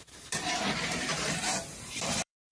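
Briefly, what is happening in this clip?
Short scrapes and knocks of a slotted ladle lifting fried tapioca chips into a perforated metal strainer, in separate bursts with brief gaps.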